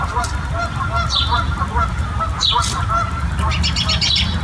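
Birds calling outdoors: a rapid run of short repeated calls, with a higher downward chirp about every second and a half and a quick trill near the end, over a low steady rumble.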